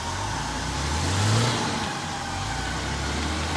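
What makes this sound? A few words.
SUV engine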